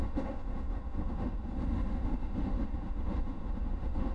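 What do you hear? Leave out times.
Electric commuter train running steadily on the rails, heard from inside the front car: a continuous low rumble with a steady motor hum and occasional faint ticks from the wheels.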